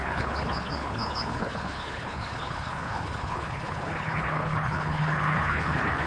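A small songbird gives a quick run of about five short, high chirps about half a second in, over a faint steady outdoor hiss that grows louder near the end.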